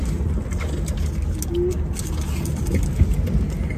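Low, steady rumble inside a parked car's cabin, with a few faint clicks from handling food.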